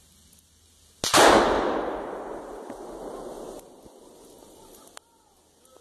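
Tannerite exploding-target charge detonating at a tree: one sudden loud blast about a second in, its rumble dying away over the next two and a half seconds.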